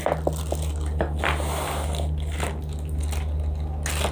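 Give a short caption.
Cardboard packaging being handled, flaps scraping and rustling in short bursts.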